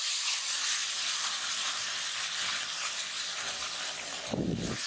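Wet boiled vegetables poured into hot oil in a kadai burst into a loud sizzle and hiss of steam that starts suddenly and then keeps going steadily. A short lower sound cuts in about four and a half seconds in.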